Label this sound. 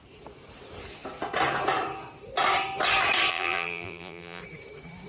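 sheep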